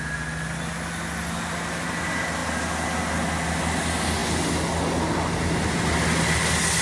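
Class 158 diesel multiple unit moving past close by, its diesel engines droning steadily under the rising rumble of the train, which grows louder all the way through as it draws level.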